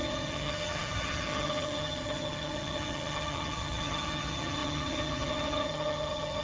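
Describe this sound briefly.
AXYZ 5018 CNC router's spindle running with a steady high whine as it cuts a melamine-faced particleboard panel.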